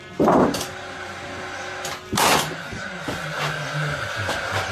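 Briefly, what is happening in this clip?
Cordless nail gun driving nails into timber stud framing.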